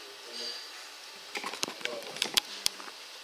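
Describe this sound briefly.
Metal tools being handled at a metal lathe.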